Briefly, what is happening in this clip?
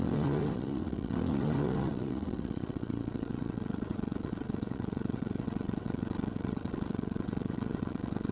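Saito 125 four-stroke glow engine running on a ground test, turning a propeller that is too big for it, on 5% nitro fuel. It runs steadily.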